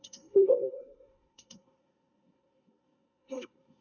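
A few small, sharp clicks. About half a second in, a single knock rings briefly with a short low tone that fades away.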